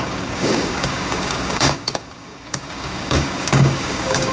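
Plastic clips of a Samsung Galaxy Tab 2 10.1's back cover clicking free as a metal pry tool is worked along the edge of the frame: a handful of short sharp snaps, the loudest about one and a half and three seconds in.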